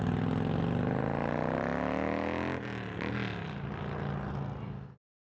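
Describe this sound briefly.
A line of cars, Jeeps and pickup trucks driving past one after another, engines running and tyres on the road, the engine notes rising and falling as each vehicle passes.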